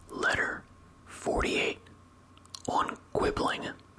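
A man whispering close to a microphone in three short phrases, the start of a whispered reading.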